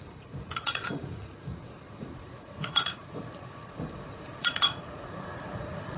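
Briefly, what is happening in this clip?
Metal spoon clinking against glass bowls as dressing is spooned over boiled greens.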